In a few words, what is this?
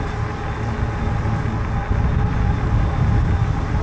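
wind noise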